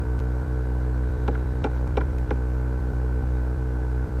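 Four quick computer-mouse clicks, about a third of a second apart, over a steady low hum.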